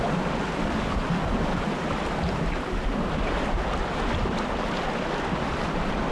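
Water rushing and lapping along the hull of a small sailboat under sail, with gusty wind buffeting the microphone as a low, uneven rumble beneath the steady hiss.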